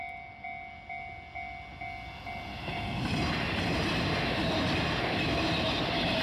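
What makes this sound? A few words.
level crossing bell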